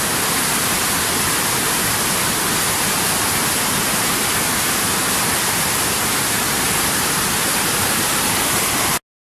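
Steady rushing of a fast whitewater river, an even roar of water that cuts off abruptly to silence near the end.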